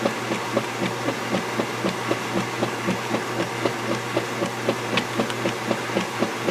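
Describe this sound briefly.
Vintage KitchenAid direct-drive top-load washer agitating a load.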